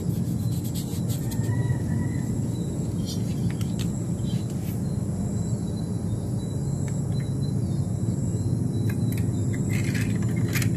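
Scattered light metallic clicks of a hand tool working the cylinder-head nuts of a Yamaha RX two-stroke engine, in two clusters about a third of the way in and near the end. Under them run a steady low hum and a steady high insect chirring.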